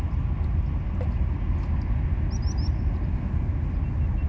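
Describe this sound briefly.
Wind rumbling steadily on the microphone.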